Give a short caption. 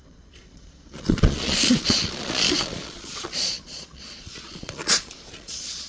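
Pekingese puppy play-pouncing on a hand on a leather sofa: scuffling and bumps against the leather, mixed with the dog's own noises.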